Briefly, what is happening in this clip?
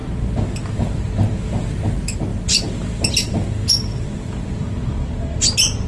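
Kolibri ninja (Van Hasselt's sunbird) giving short, sharp, high-pitched chirps, singly and in quick pairs at irregular intervals.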